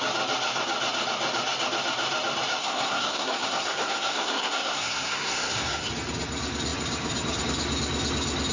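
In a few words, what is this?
truck engine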